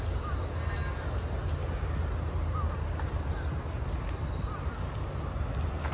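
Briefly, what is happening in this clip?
Outdoor background: a steady low rumble and a steady high thin whine, with a few short, faint bird calls spread through it.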